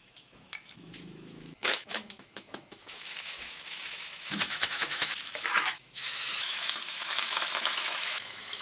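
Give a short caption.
Kitchen cooking sounds: utensils and dishes clinking and knocking on plates and a metal tray.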